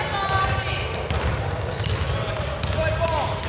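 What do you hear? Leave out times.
Pickup basketball on a hardwood gym floor.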